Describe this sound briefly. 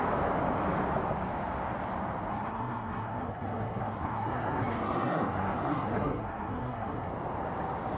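Continuous traffic noise of lorries and cars passing on a dual carriageway: tyre roar and diesel engine noise swelling and easing as each vehicle goes by, with a low steady engine drone from a passing truck in places.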